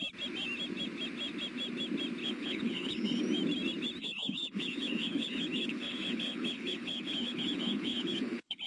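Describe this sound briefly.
Osprey chicks food calling: a continuous run of rapid, high whistled chirps over a steady low rush. The sound cuts out completely for a moment a few times.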